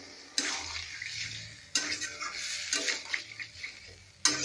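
Steel spatula stirring a watery curry in an iron kadai, with about four sloshing, scraping strokes through the liquid.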